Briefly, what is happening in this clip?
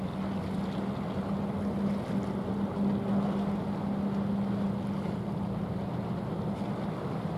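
Steady low hum of a ship's engine running, with wind and water noise over it.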